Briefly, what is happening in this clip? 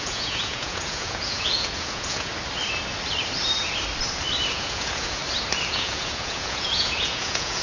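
Outdoor nature ambience: a steady hiss with many short, high chirps scattered throughout.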